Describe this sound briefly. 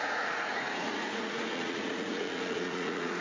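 Bissell multi-cyclonic pet upright vacuum cleaner running steadily while vacuuming the floor: a steady motor whine over the rush of air.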